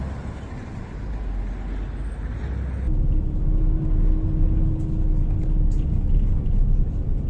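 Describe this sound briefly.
Engine and road noise of a city bus heard from inside as it drives.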